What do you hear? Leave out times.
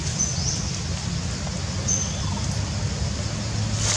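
A macaque moving through undergrowth and leaf litter.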